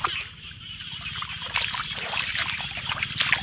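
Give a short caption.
Hands splashing and groping in shallow muddy water, with scattered short splashes.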